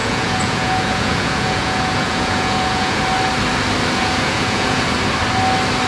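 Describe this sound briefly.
Steady background noise: an even hiss with a constant mid-pitched tone running under it, and a few faint, short, high chirps.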